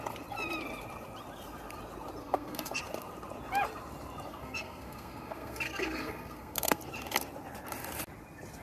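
Dogs eating bread scraps off a plastic sheet, with scattered sharp clicks and crunches of chewing over a steady outdoor background. Short bird chirps come and go throughout.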